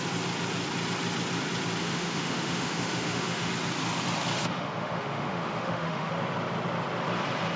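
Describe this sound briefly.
Classic Mini's A-series four-cylinder engine idling steadily with the bonnet open.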